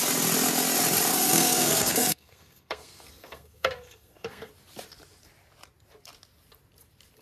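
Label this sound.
power tools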